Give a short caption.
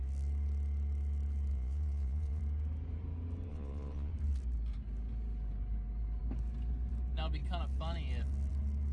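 Vehicle running down the road, heard from inside the cabin.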